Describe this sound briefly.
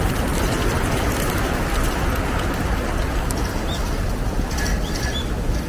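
Steady rain falling, an even hiss with scattered drop clicks.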